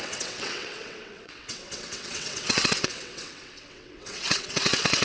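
Two short full-auto bursts from a WE MP7 gas blowback airsoft submachine gun, each a rapid clatter of shots, the second longer and coming just under two seconds after the first.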